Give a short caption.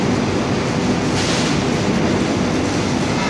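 Steady, loud rumble and hum of heavy machinery running.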